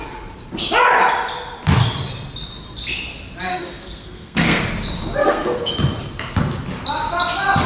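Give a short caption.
Basketball bouncing repeatedly on a hard court, with players' voices calling out during play.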